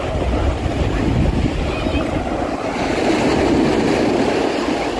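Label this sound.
ocean waves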